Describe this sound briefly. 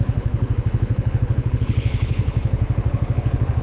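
Royal Enfield Meteor 350's single-cylinder engine idling with a steady, rapid thump.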